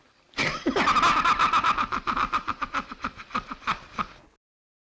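A man's long, loud laugh: a fast run of 'ha-ha-ha' pulses, about six a second, that starts about half a second in and fades away just before the end.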